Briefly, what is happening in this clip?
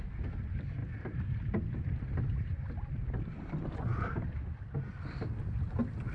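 Strong wind buffeting the microphone as a low steady rumble, with many short knocks and clatters from the small wooden sailing skiff's spars and rigging and the rustle of its lowered sailcloth being handled.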